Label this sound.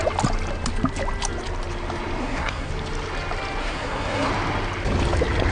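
water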